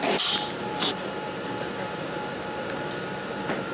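A flexible suction hose being handled and fitted: a brief rustling scrape, then a single sharp knock about a second in, over a faint steady hum.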